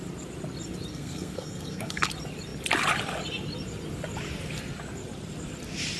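Shallow floodwater splashing and sloshing as hands push a bamboo stake and fishing net down into a flooded rice paddy. The loudest splash comes about two and a half seconds in and a smaller one near the end, over a steady low background noise.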